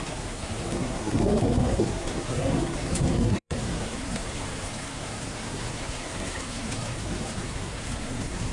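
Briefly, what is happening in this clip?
Steady rain falling.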